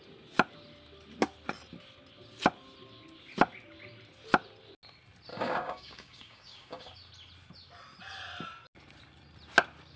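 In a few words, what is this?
cleaver chopping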